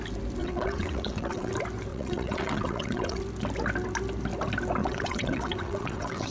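Blue coolant gurgling and draining through a filling funnel into a car's cooling system, with many small bubbles popping and trickling as air works its way out.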